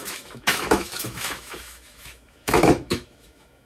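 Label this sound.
paper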